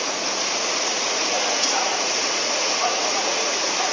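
Steady hiss of heavy rain falling and running off.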